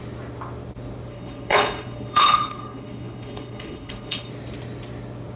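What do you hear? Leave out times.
Ice cream being scooped and dropped into a blender jar: light clicks.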